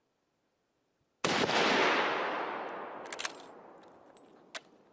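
A single shot from a scoped, sporterized Lee-Enfield bolt-action rifle about a second in, its echo rolling away over several seconds. A few sharp metallic clicks follow as the bolt is worked.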